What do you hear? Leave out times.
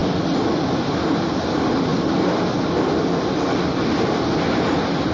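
Metro train running through an underground tunnel: a steady, loud rumble and roar that keeps up without a break.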